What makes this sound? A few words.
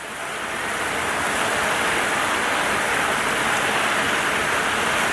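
noise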